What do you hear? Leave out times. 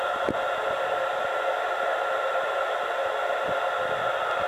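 Steady static hiss from an Icom IC-706 transceiver's speaker, tuned to the International Space Station's 2-metre FM downlink on 145.800 MHz with no voice on the channel, and a few faint clicks.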